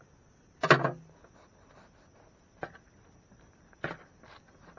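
A knife and hands handling a cut sandwich: one loud short knock about a second in, then two sharper clicks a second or so apart, over a faint steady high-pitched drone.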